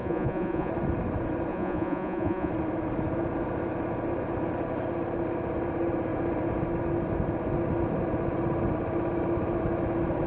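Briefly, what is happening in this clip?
Cruiser motorcycle engine running steadily at low road speed, heard up close from the bike.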